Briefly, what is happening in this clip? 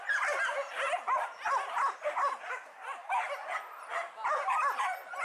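A pack of hunting dogs barking and yelping, many voices overlapping with hardly a break.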